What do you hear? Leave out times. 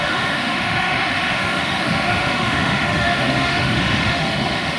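LE 5100 kW electric locomotive approaching slowly at the head of a freight train: a steady whine from its machinery over the rumble of wheels on rail.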